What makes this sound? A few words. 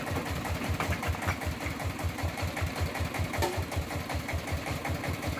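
diesel engine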